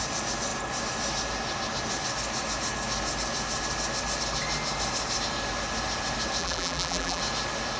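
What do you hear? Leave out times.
Hot air rework station blowing on an iPhone 6s logic board to heat the solder around a chip.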